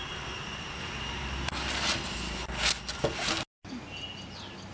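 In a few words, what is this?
arrow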